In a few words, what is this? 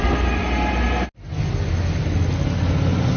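rumble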